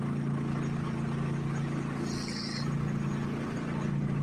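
An engine on the bowfishing boat running steadily with a low hum. A brief hiss comes about halfway through.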